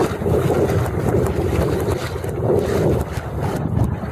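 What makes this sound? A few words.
sailboat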